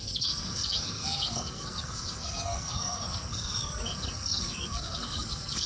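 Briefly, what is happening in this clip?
Forest ambience with birds calling.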